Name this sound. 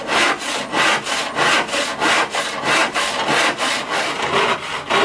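hand saw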